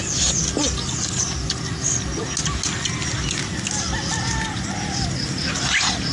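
A rooster crowing and chickens calling in the background, with scattered light clicks and taps; a short, loud call about six seconds in.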